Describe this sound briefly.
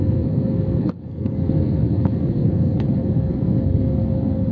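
Cabin noise of an Airbus A320-family airliner descending to land, heard at a window seat over the wing: a steady low roar of engines and airflow with a faint steady hum.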